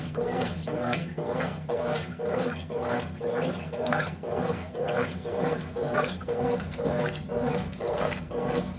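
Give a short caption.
Brastemp BWT12 12 kg top-loading washing machine in its wash cycle: water and clothes sloshing in a quick, even rhythm as the agitator swings back and forth, over a steady machine hum.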